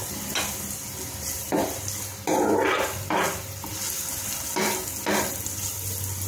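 A metal spoon scraping and knocking against a nonstick frying pan in about six strokes, stirring chopped onions and green chillies frying in oil with a faint sizzle.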